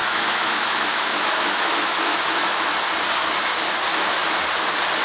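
Electric toy train set running on its metal track: a steady, even rushing noise. Near the end several steady tones start together.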